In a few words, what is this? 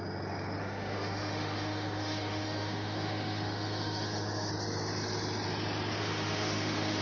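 tractor engine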